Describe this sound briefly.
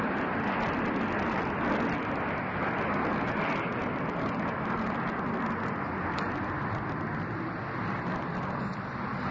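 Jet noise from the Blue Angels' F/A-18 Hornet fighter jets, a broad rushing sound that fades steadily as the formation flies away.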